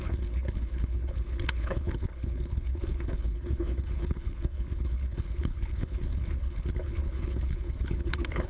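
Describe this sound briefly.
Steady rumbling wind buffet and ride noise from a bike moving over a grassy forest track, with scattered short knocks and rattles from bumps.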